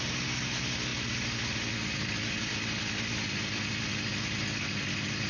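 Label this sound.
string trimmer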